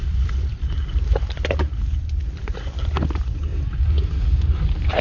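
Rice leaves swishing and rustling as someone pushes through the plants of a rice paddy, with a louder brush of leaves near the end, over a steady low rumble.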